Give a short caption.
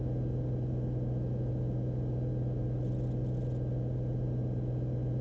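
Steady drone of a Beechcraft Bonanza F33's engine and propeller in flight, heard from inside the cabin, holding one deep, unchanging pitch.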